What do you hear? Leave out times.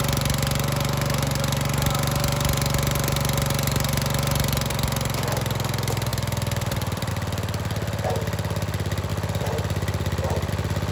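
Snapper riding mower's small gasoline engine running steadily just after starting.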